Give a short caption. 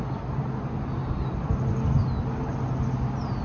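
Outdoor background of a steady low hum.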